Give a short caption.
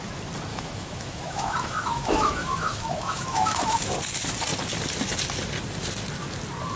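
A dog pushing through brush and pawing at dry leaves, a rustling and crackling that comes and goes.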